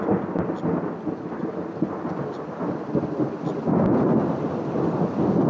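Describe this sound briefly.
Thunderstorm ambience.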